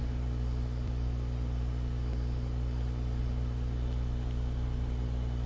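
Steady low electrical hum with a faint hiss, the background noise of the recording setup.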